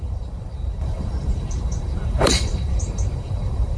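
Golf iron striking a ball off grass: one sharp, crisp click about two and a half seconds in, over a steady low rumble.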